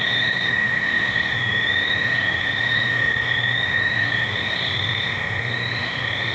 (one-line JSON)
{"title": "Waters Edge - Swamp Sounds", "date": "2022-05-13 21:30:00", "description": "After a few days of rain the swamp has become rather noisy. There's also some other neighborhood sounds like barking dogs, passing traffic, and maybe some neighbors talking in the distance", "latitude": "45.18", "longitude": "-93.00", "altitude": "278", "timezone": "America/Chicago"}